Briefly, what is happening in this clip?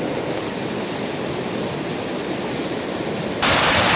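Steady rushing water.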